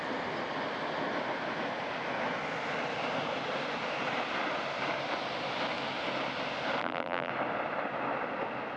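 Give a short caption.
Water from a brimming-full dam gushing out in a heavy jet and crashing into the gorge below, a loud, steady rushing.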